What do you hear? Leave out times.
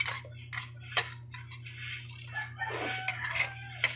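Eating noises: steel chopsticks clinking and knocking against a plastic container and bowls while noodles are slurped.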